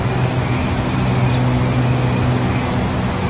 Seminary Av:Laird Av, Oakland, CA, USA - A forest on a highway
I used an H4N Pro Zoom Recorder for this field recording. I placed the recorder on a tripod nearby a creek surrounded by trees and wildlife. This location also happened to be close to a highway.